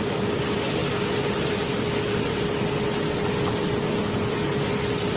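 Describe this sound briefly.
Barge unloading conveyor carrying a steady stream of cobblestones: a continuous rattle of stones over a steady machine drone with one constant humming note.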